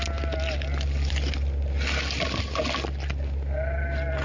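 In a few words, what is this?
chainsaw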